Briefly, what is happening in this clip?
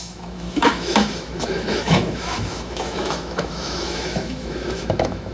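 Irregular clinks, knocks and light scraping of things being handled.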